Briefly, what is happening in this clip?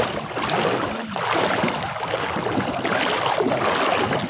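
Several people wading through shallow seawater, their feet sloshing and splashing in an uneven swish.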